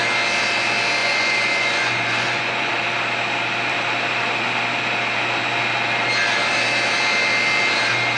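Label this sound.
table saw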